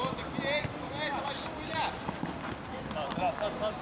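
Football players shouting and calling to one another during play, with sharp knocks of the ball being kicked and of running feet; the loudest knock comes about halfway through.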